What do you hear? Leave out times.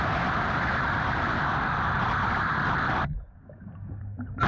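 CavitCleaner cavitation-jet nozzle blasting fouling off a boat hull underwater, heard through the water as a steady loud rushing hiss with a low hum beneath.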